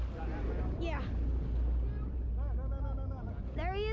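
Steady low rumble of the boat's engine running, with water splashing in the first second as the harpooned swordfish thrashes at the surface beside the hull.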